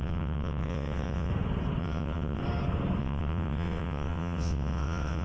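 Scooter and motorcycle engines in slow stop-and-go city traffic, heard as a steady, dense low rumble on the rider's camera microphone as the scooter creeps to a stop among other motorbikes.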